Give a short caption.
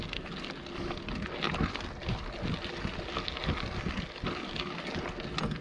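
Mountain bike riding fast down a dirt forest trail: tyres rolling over dirt, rocks and roots, with the bike rattling in many sharp clicks and wind buffeting the handlebar camera's microphone.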